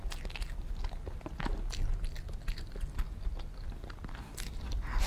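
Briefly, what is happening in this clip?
Close-miked biting and chewing of a soft rolled pancake with a crispy pork floss filling: wet mouth clicks with a few louder crunchy bites.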